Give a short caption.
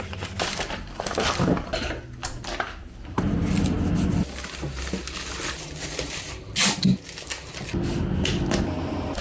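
Plastic wrapping crinkling and rustling as hands wrap a foil tray, with short handling knocks.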